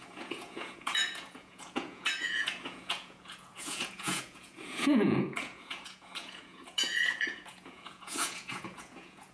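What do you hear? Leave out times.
A metal fork clinking and scraping on a plate of chicken and rice, with close-up chewing.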